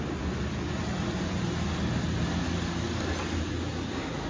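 Steady rumbling background noise with a low hum and hiss, and a faint click near the end.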